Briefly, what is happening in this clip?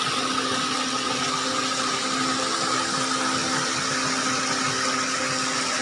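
Steady rush of stream water tumbling over rocks in a small cascade, with a few faint steady tones beneath it.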